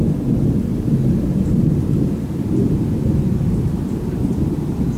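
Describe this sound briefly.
Thunder rumbling: a continuous low rolling rumble that swells and fades with no sharp crack.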